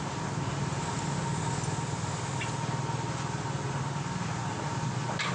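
Steady low background hum with a faint steady tone, then a single sharp click near the end as the cylinder hone is handled in the engine block's bore.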